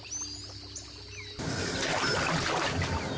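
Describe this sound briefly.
Hands scooping and splashing water in a shallow, rocky stream.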